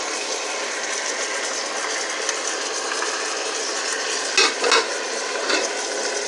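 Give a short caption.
Chicken pieces sizzling in a pot with their soy marinade just poured in, a steady hiss.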